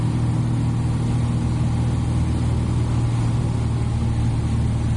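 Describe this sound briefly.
Cessna 172's engine and propeller running steadily in flight, heard inside the cabin as an even, low drone.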